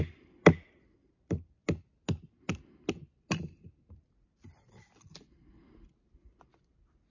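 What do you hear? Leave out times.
A wooden baton striking the spine of a knife blade set in a log section, batoning to split a wedge off the wood.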